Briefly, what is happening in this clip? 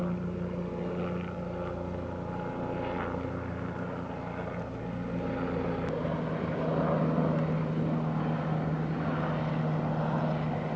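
Helicopters flying past, a steady rotor and engine drone with a few held tones.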